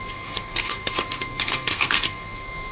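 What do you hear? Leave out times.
A deck of tarot cards being shuffled by hand.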